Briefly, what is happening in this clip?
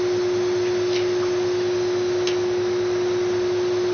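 A steady, unchanging hum at one pitch.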